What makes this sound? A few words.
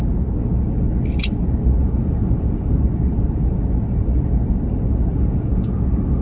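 pen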